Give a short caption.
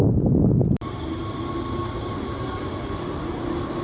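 Train running on rails: a steady rumble carrying a thin, steady high whine.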